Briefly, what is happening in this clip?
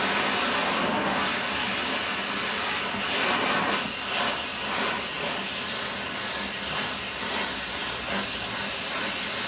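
Oxy-fuel gas torch flame hissing steadily, set to a neutral flame and heating a cracked cast iron wheel for brazing.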